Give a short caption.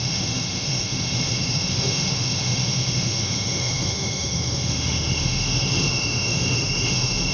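Small motor-driven circulation pump running steadily and pushing water through tubing into an ultrasonic tank, with a low hum under a steady high-pitched whine made of several tones.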